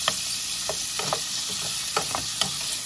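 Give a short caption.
Shrimp sizzling in hot oil in a nonstick pot while a wooden spatula stirs them, knocking and scraping against the pan in scattered sharp clicks.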